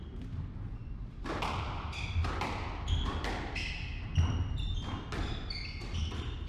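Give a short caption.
A squash rally.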